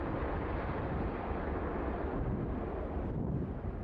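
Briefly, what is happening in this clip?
The twin jet engines of a Lion Air Airbus airliner taxiing at low thrust: a steady rushing jet noise.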